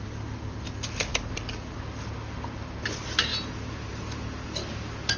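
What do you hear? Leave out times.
Small metal fixture parts clinking and tapping as they are handled and set down on a table.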